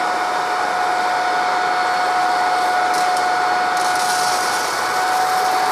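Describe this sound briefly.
KAKA-F001 coffee bean cooler's fan running steadily with a steady motor whine, drawing air down through the mesh to cool freshly roasted beans quickly and stop the roast.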